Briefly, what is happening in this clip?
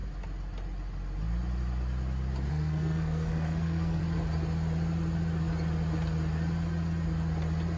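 Case 850L LGP bulldozer's diesel engine heard from inside the cab.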